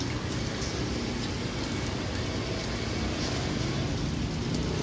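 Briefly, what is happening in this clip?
Takoyaki batter sizzling in a gas-fired takoyaki griddle, a steady crackling hiss with faint ticks, over a steady low rumble.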